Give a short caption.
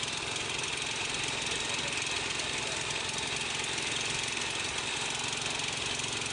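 Steady machinery noise: an unchanging low hum under an even hiss.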